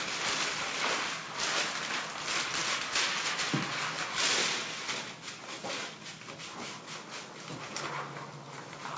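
Thin plastic window film crinkling and crackling as its two layers are peeled apart and handled, thickest in the first half, with a couple of short hisses from a trigger spray bottle misting water onto the film.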